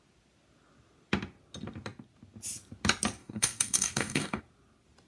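Glass Coca-Cola bottle opened with a metal bottle opener: a few sharp clicks as the opener bites the crown cap, a short fizzing hiss as the cap lifts, then a quick run of metallic clinks and rattles. Only a brief release of gas, with no foaming over.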